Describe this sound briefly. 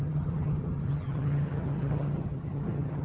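Wind buffeting a pole-mounted camera's microphone as a tandem paraglider flies: a steady, loud, low rumble of rushing air.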